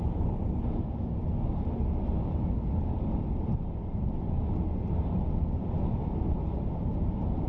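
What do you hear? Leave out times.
Audi R8 Spyder's 5.2-litre V10 with sport exhaust at full throttle, heard from inside the cabin: the engine note climbs and drops back through about five upshifts of the dual-clutch gearbox, each gear lasting longer than the one before.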